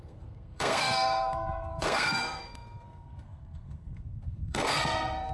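Pistol shots hitting steel targets: three sharp cracks, each followed by the metal plate ringing with a bright tone that dies away over about a second, a different pitch for each plate. The ring of an earlier hit is fading at the start.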